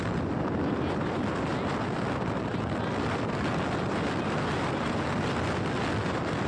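Heavy wind buffeting a phone's microphone on a moving motorcycle: a loud, steady rush with a brief dip near the end.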